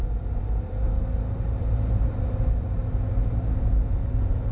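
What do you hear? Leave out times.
Car driving slowly, heard from inside the cabin: a loud, uneven low rumble of wind and road noise, with a faint steady hum underneath.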